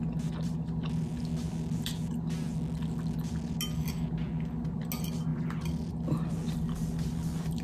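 A person chewing and slurping instant noodles, with a metal fork clinking against a ceramic bowl several times. A steady low hum runs underneath.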